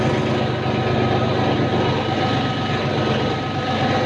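Plastic recycling extrusion line running while PP raffia tape is fed into its force feeder: a continuous machine noise with a low hum and a few constant whining tones from its motors, holding level throughout.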